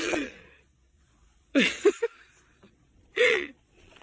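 Three short, breathy vocal sounds like gasps, each falling in pitch, about a second and a half apart.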